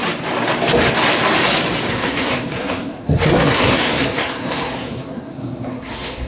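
Air fryer basket being handled, with two sharp knocks about a second and three seconds in, each followed by scraping and rustling.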